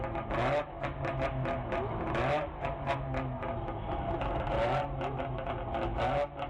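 Several Melkus RS 1000 sports cars with three-cylinder two-stroke engines running and being revved, the pitch rising and falling over a steady low drone, with frequent sharp crackles and pops.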